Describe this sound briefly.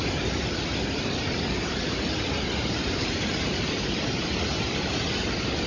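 Waterfall plunging through a rocky gorge: a loud, steady rush of white water.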